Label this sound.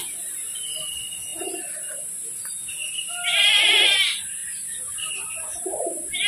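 goat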